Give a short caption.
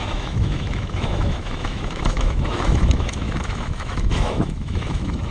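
Canyon Sender downhill mountain bike ridden fast down a dirt and gravel trail: a steady rush of wind on the microphone, with the tyres and the bike rattling over the stones.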